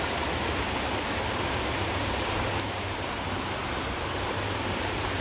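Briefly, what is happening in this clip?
Steady rushing of river water, with a low rumble underneath.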